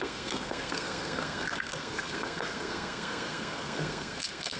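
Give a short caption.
Eggs being beaten with chopsticks in a wooden bowl.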